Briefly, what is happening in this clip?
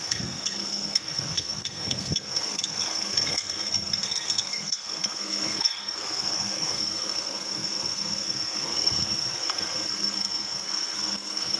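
Stick-welding arc crackling and sizzling steadily as the electrode lays a bead joining a steel shaft to a steel plate, with a steady high-pitched whine underneath.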